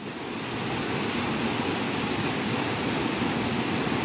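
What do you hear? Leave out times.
Ocean surf.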